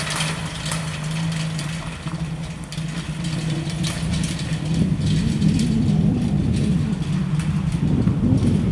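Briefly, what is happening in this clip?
Jeep Wrangler towing a small utility trailer, its engine running in a steady low drone as it drives off.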